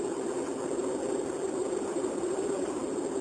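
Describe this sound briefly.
Steady in-cabin drone of a 1996 Daewoo Cielo being driven, engine and road noise, picked up by a mobile phone's microphone.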